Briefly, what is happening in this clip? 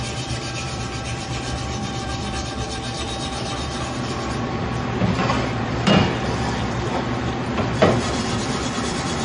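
Scrubbing a greasy LS engine part by hand in a solvent parts-washer tank: a steady rubbing over a low hum. A few sharp knocks break in.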